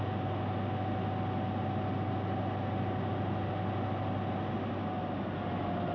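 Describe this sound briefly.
Alsthom diesel-electric locomotive with an MTU engine running loud with a steady hum and whine.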